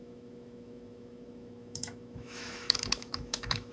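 Computer keyboard keystrokes editing a text field: a single tap about two seconds in, then a quick run of several keystrokes near the end, over a faint steady hum.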